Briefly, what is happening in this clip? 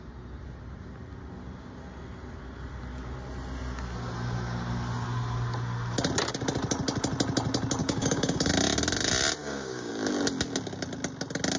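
Suzuki RG50Γ's small water-cooled two-stroke single-cylinder engine, through an aftermarket exhaust, idling.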